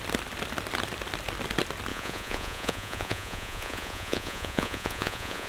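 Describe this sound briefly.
Steady rain falling, an even hiss dotted with many sharp, close drop hits.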